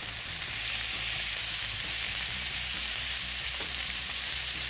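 Sheepshead fillet frying in butter with green onion and capers in a skillet: a steady sizzle that grows a little louder about half a second in.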